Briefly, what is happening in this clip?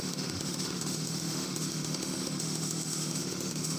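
Danarm 71SS vintage two-stroke chainsaw starting up and revving.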